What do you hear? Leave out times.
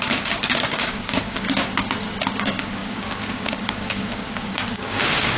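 Commercial Cretors popcorn kettle popping corn.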